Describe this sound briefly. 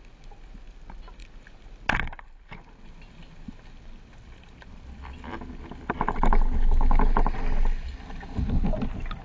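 Underwater sound from a diver's camera.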